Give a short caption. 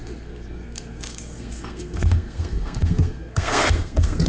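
A sealed, shrink-wrapped trading-card box being handled: a few knocks on the table as boxes are moved.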